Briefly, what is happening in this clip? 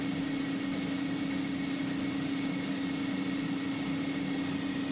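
CNC router spindle running at 18,000 rpm, a steady pitched hum over noise, as its 90-degree V-bit engraves softwood pallet boards.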